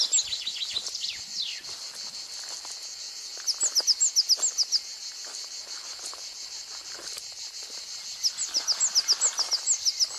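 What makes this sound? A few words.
insects and bird call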